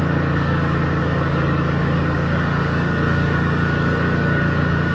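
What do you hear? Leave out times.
Side-by-side UTV driving steadily on a trail: a low engine drone with a high whine that wavers in pitch above it, and a few brief knocks.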